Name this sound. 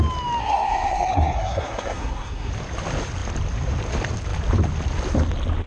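siren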